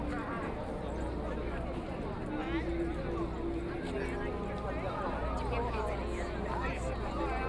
East Gate of Taipei City - Anger
Protesters, Shouting slogans, Binaural recordings, Sony Pcm d50+ Soundman OKM II